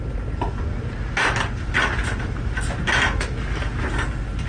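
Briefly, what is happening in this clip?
Aluminium folding walker being handled and set down: a handful of separate metal clicks and knocks.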